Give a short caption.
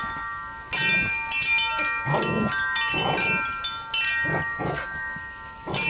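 Metal wind chimes struck over and over by a border collie, ringing on without a break.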